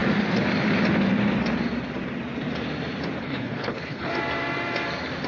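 A car driving on a wet street: a steady rush of engine and road noise, heavier in the first two seconds, with a sharp knock near four seconds and a horn sounding for about a second just after.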